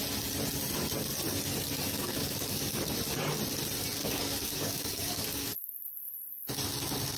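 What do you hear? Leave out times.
Steady hissing, crackling metalworking noise from the steel fabrication shop, with a few faint steady hums underneath.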